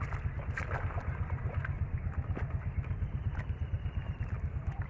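A small engine putt-putting steadily with a low, rapid pulse, with scattered wet squelches and splashes of hands and feet working in shallow muddy water.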